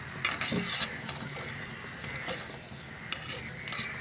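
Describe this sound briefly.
Kitchen handling sounds: scattered clinks and knocks of utensils against dishes and a board, over a steady background hum.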